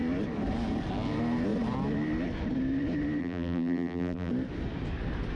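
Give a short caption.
Dirt bike engine running under throttle, its pitch rising and falling again and again as the throttle is opened and closed.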